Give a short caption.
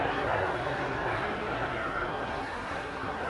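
Boeing 777-300ER's GE90 turbofans at takeoff thrust during the takeoff roll.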